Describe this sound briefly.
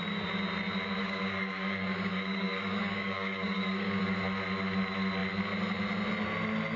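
Quadcopter's electric motors and propellers whining steadily, heard up close from a camera mounted on the craft, with a few small wavers in pitch.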